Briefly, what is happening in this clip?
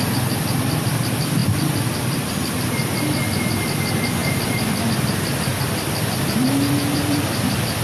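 Steady chorus of insects in forest, a rapid pulsing buzz high in pitch over a constant hiss.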